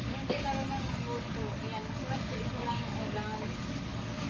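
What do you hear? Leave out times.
Wooden spatula stirring and tossing green beans in a frying pan, with occasional knocks of the spatula against the pan.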